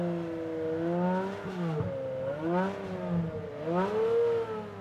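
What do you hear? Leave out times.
Pagani Zonda's Mercedes-AMG V12 revving as the car pulls away at low speed, its pitch rising and falling again and again with throttle blips.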